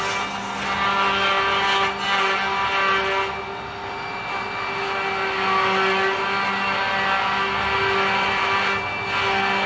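Andreoni Standard 12 multi-spindle copy-milling machine running, its router spindles carving wooden blanks: a steady whine with a cutting noise that swells and eases as the tracer is guided along the template.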